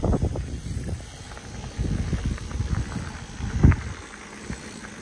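Electric mountain bike rolling over a loose gravel dirt track: uneven crunching and rattling from the tyres and frame, with one sharp knock about four seconds in.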